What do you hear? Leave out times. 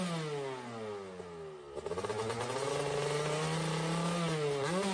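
Two-stroke dirt bike engine revved again and again.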